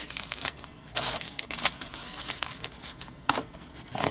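Trading card pack wrappers crinkling and tearing as packs are handled and opened, in a string of short, irregular rustles.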